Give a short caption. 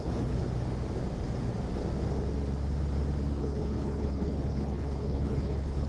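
Cessna 172's piston engine and propeller droning steadily, heard inside the cabin over a hiss of airflow, on approach to land.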